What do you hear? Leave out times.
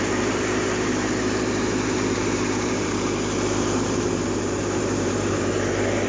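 Tractor-powered threshing machine running steadily while threshing gram (chickpeas): a loud, constant drone of engine and threshing drum with a steady low hum.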